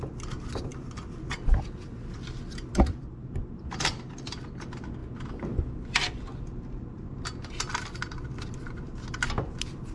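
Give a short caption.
Phillips screwdriver working the mounting screws of a CPU cooler's heatsink into the motherboard: irregular small clicks and ticks of metal and plastic.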